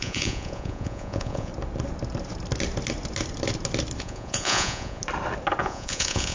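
Small Torx screwdriver loosening screws in a Sony Ericsson T700 phone: faint, scattered clicks and scrapes of the bit turning in the screw heads. A sharp metallic click about four and a half seconds in, and a brief rustle near the end.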